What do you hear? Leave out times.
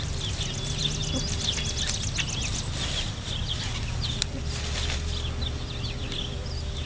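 Outdoor ambience: small birds chirping on and off, with a high, fast trill in stretches, over a low steady rumble. Now and then comes a brief rustle of leaves as the Buff Orpington hens jump and peck at the raspberry canes.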